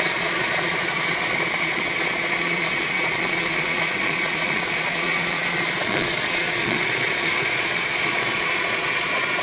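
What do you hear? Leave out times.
Portable rechargeable cup blender's motor running as it blends a thick berry smoothie.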